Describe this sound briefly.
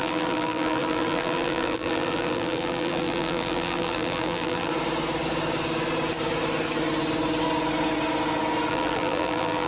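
A fishing boat's motor running steadily with an even hum.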